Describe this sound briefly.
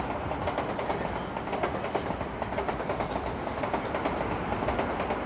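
CRH high-speed multiple-unit train rolling past across the yard tracks, its wheels making a faint, rapid, steady clatter over the rail joints and points.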